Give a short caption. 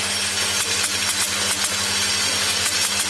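A steady low machine hum with a hiss over it, and light clicks coming at irregular intervals.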